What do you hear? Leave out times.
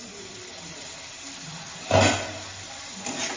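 Potatoes frying in mustard oil in a metal kadhai, a steady sizzle, while a metal spoon stirs and scrapes them with repeated clinks and knocks against the pan. A metal lid is lifted off and set back on.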